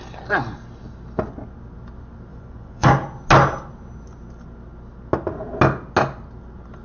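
A wood chisel struck again and again, with a few sharp knocks at uneven spacing, as it is driven along a hard-drive logic board's connector pin row to break the gold-plated pins off. The two loudest blows come about half a second apart, roughly halfway through.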